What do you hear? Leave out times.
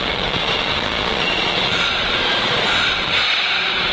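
Fukuoka City Subway 1000N-series train running along an underground platform and on into the tunnel: a steady rumble of wheels on rail.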